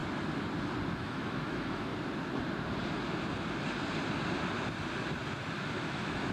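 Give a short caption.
Steady wind rushing over the microphone, mixed with the wash of a rough, choppy sea.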